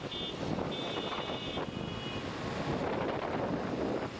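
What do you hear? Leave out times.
Column of Simson two-stroke mopeds riding together, engines running under wind noise on the microphone. A high beeping sounds in short pulses.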